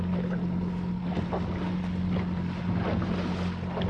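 Tiller-steered outboard motor running steadily as the small boat cruises, a constant low drone, with water slapping and splashing against the hull through the chop at irregular moments and wind on the microphone.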